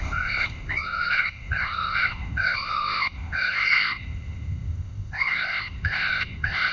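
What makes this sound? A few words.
animal call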